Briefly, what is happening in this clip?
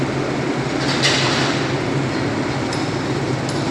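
A steady, low engine drone with a faint hum runs throughout.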